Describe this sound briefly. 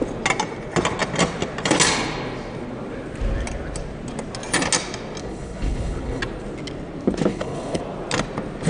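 Sharp metallic clicks and clacks of a KAR-21 modular rifle being reassembled by hand during a caliber swap to .308, as parts are seated and handled on a table.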